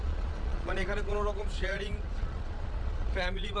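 Steady low drone of a river launch's engine heard inside its cabin, under a man talking.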